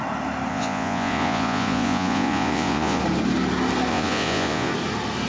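A motor vehicle engine passing by, its hum growing louder to a peak near the middle and then fading away.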